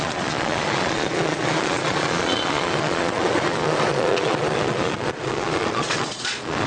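Steady din of busy street traffic, mostly motorbike engines running and passing.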